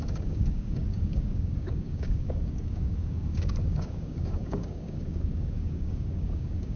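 Wind buffeting the microphone, a steady low rumble, with a few light clicks and taps over it.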